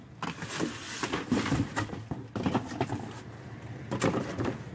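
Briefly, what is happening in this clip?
Rummaging through a dumpster.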